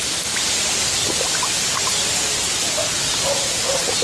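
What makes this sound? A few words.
frog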